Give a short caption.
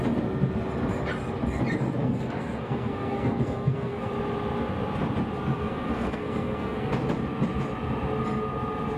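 E501-series electric train heard inside the carriage, running with steady wheel-on-rail noise and occasional rail-joint clicks.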